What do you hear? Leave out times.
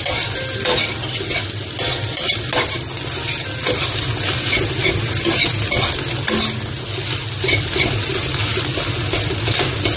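Fried rice sizzling in a wok while a metal spatula stirs, tosses and scrapes it, with frequent irregular clicks of metal against the pan over a steady frying hiss.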